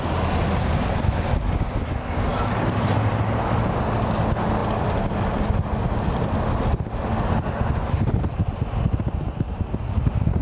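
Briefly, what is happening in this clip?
Road and engine noise heard from inside a moving car, with wind buffeting the microphone.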